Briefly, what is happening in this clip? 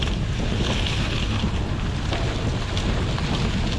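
Wind buffeting an action camera's microphone while riding a gravel bike, a steady low rumble.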